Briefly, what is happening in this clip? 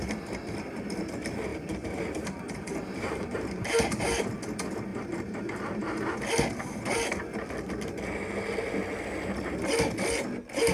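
Cricut cutting machine running as its rotary blade cuts fabric and the mat feeds back and forth.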